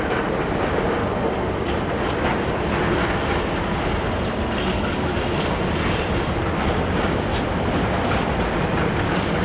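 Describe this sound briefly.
Container freight train's flat wagons rolling past: a steady rumble of steel wheels on rail with rapid clickety-clack over the rail joints.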